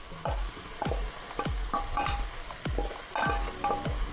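A utensil stirring and tossing fried rice in a hot pan, with even strokes a little under twice a second and short clinks on the pan, over a light sizzle.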